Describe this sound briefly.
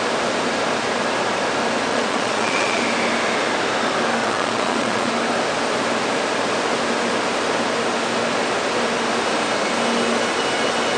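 JR Central 300 series Shinkansen train pulling out slowly: a steady rushing hiss of the train's equipment.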